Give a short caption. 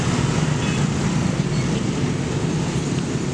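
A railway level-crossing alarm repeats a two-tone chime, alternating high and low, while the cars of a passing parcel train rumble and clack over the rails.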